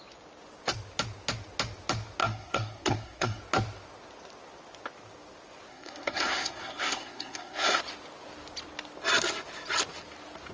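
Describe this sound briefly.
Hand work on wood.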